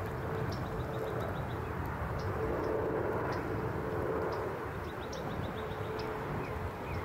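Outdoor ambience by open water: a steady low rumble with a faint hum that comes and goes, and scattered short high chirps.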